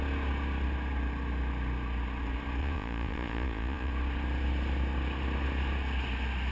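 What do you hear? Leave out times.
Dirt bike engine running while riding over a gravel road, its pitch rising and falling with the throttle, with heavy wind rumble on the microphone and a few knocks from the rough surface.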